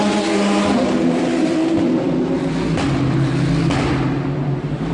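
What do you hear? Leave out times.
IMSA race cars' engines at full speed passing one after another.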